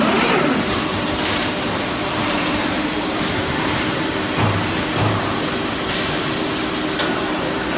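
Steady hum of factory machinery around an Amada Astro-100 robotic press brake cell, with a constant low tone under it and two short low thuds about four and a half seconds in.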